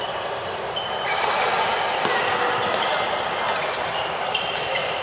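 Badminton rally in a big sports hall: sharp racket hits on the shuttlecock and brief high squeaks of court shoes on the floor, over a steady din of play on the surrounding courts.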